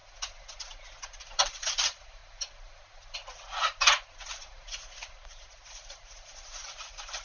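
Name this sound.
hiss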